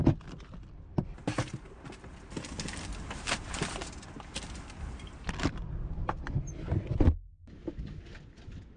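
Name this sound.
fridge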